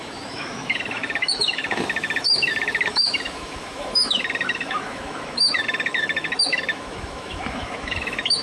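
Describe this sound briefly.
Jungle babblers calling.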